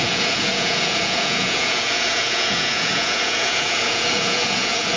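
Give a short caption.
CNC router spindle running at speed while its bit cuts shapes out of a wooden sheet: a steady high whine mixed with the hiss of the cut.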